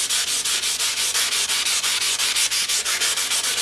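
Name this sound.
sandpaper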